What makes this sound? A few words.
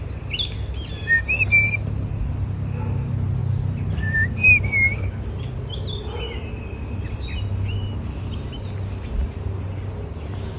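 bird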